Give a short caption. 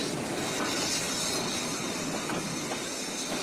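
Train rolling past over a level crossing: steady wheel and rail noise with some clickety-clack, fading gradually.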